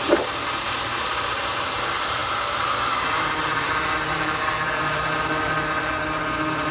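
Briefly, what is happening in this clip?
Lockformer roll-forming machine running as a sheet of duct metal feeds through its five roller stations to form a Pittsburgh lock along the edge.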